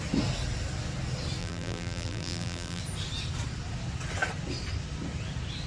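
Steady low rumble of distant road traffic, with short, faint high chirps scattered through it and a sharp click about four seconds in.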